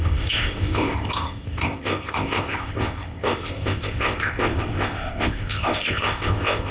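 Eating at a table: chopsticks and spoons clicking and clinking against ceramic bowls many times, with chewing and slurping of soup and bean sprouts.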